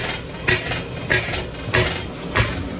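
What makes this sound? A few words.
knocks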